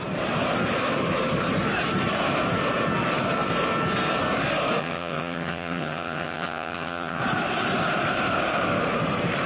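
Steady stadium ambience under a football match broadcast, fading in at the start and then holding level, with no commentary.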